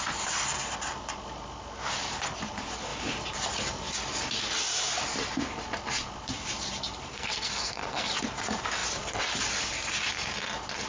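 Handling of a thick photobook as its pages are turned: paper rustling and small taps, with a brief soft swish about four and a half seconds in.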